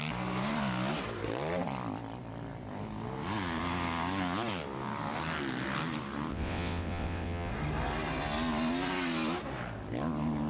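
Motocross dirt bikes racing past on a snowy track, their engines revving up and down again and again as the riders accelerate and change gear.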